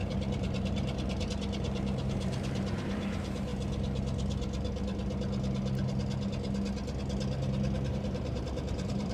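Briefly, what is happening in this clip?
A boat engine running steadily at an even speed, with a low, continuous throb.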